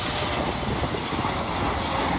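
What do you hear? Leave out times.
Jet airliners landing, passing low overhead.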